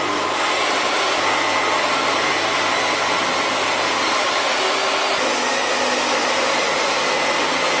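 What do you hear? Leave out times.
A few scattered knocks and taps.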